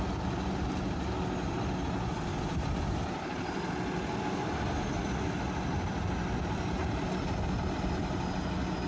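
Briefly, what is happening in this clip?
Peterbilt 320 garbage truck's engine running steadily with the hydraulics working the Heil side-loader arm.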